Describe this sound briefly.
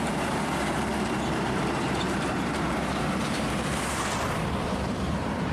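Heavy diesel trucks running and passing close by on a busy road, with the whoosh of passing traffic.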